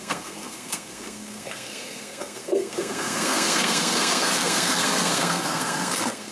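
Model locomotive running along the track, its small electric motor and wheels whirring. A few light clicks and a knock come first. The whirr then swells over about three seconds and cuts off sharply near the end.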